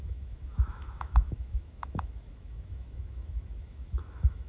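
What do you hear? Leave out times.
Handling noise on a handheld camera: sharp clicks and taps, mostly in pairs, about four pairs, over low bumps and rumble on the microphone.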